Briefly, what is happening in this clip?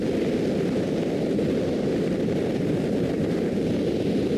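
Car driving at expressway speed: steady wind rush and tyre road noise.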